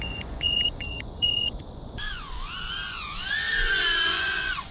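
A crashed FPV racing quadcopter beeping, a run of short high beeps at about three a second, typical of a lost-model beeper or the ESCs' beacon. From about two seconds in it gives way to a warbling tone that slides up and down.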